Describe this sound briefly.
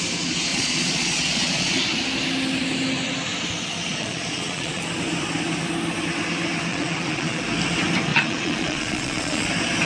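SANY SY215C hydraulic excavator's diesel engine running steadily under working load with a high hydraulic hiss, with a few sharp cracks and knocks as its bucket breaks up a felled oil palm trunk and fronds.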